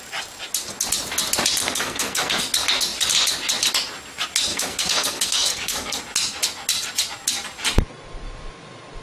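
Small dog barking at its own reflection in quick, short, high yaps, several a second. About eight seconds in, a loud steady hiss cuts in abruptly.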